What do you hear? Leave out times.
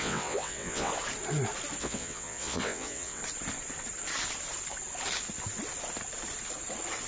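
A steady high-pitched insect drone, with the occasional crunch of footsteps on dry leaves and twigs.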